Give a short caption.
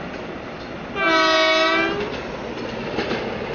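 Irish Rail diesel trains passing at speed.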